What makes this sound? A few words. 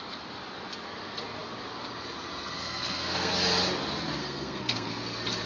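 traffic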